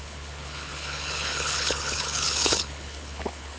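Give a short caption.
Two noisy breaths through the nose.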